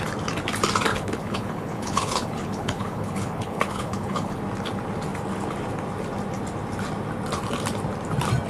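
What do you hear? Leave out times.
Two Welsh corgis biting and chewing watermelon off plates: a scatter of short, irregular crunches and smacks, ending with the dogs licking the plates.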